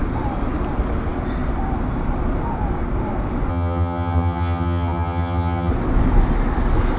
Av Roma, Andrade, León, Gto., Mexico - Afuera de la escuela primaria La Salle Andrade durante la cuarentena por COVID-19 en el primer día de la fase 3.
Outside La Salle Andrade Elementary School during COVID-19 quarantine on the first day of Phase 3.
Normally at this time, it is full of people and cars that come to pick up the children after leaving their classes. Now it is almost alone.
(I stopped to record while going for some medicine.)
I made this recording on April 21st, 2020, at 2:17 p.m.
I used a Tascam DR-05X with its built-in microphones and a Tascam WS-11 windshield.
Original Recording:
Type: Stereo
Normalmente a esta hora aquí está lleno de gente y coches que vienen a recoger a los niños a la salida de sus clases. Ahora está casi solo.
(Me detuve a grabar al ir por unas medicinas.)
Esta grabación la hice el 21 de abril 2020 a las 14:17 horas.